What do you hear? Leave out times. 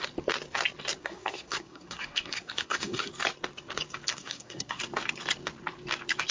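Close-miked eating of a spice-crusted whole fish: dense, irregular crunching and chewing, with plastic gloves crinkling as the fish is torn apart by hand.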